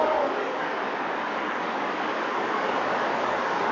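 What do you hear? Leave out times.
Steady road traffic noise, an even hiss with no single vehicle passing distinctly.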